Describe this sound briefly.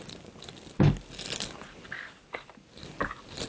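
Playing-card boxes and cards handled on a cloth close-up pad during a one-handed multiple-deck production: soft cardboard rustles, scrapes and small clicks.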